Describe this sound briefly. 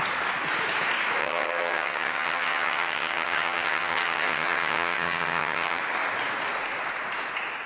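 Audience applauding steadily.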